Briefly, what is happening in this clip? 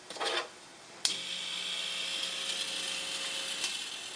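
Fog machine firing: a sharp click.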